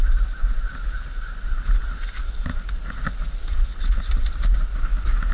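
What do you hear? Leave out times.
Mountain bike riding fast down a dirt trail, heard through a helmet-mounted action camera: wind buffeting the microphone as a pulsing low rumble, tyres and bike rattling over the ground, and a steady high buzz.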